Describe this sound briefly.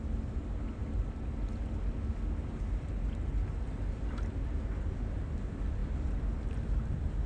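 Steady low rumble from a passing Great Lakes freighter's EMD diesel engines, with a faint steady hum over it, mixed with wind buffeting the microphone.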